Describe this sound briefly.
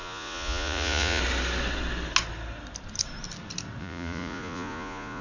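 Heavy-duty hand crimping tool squeezing a ring lug onto a 16 mm battery cable.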